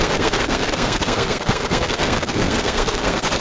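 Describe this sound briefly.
Sustained machine-gun fire from boat-mounted guns, including M134 minigun fire.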